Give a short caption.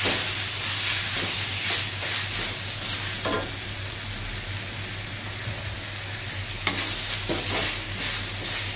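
Sambal, cockles and petai beans sizzling in a wok while a wooden spatula stirs them, with frequent short scrapes and knocks of the spatula against the pan.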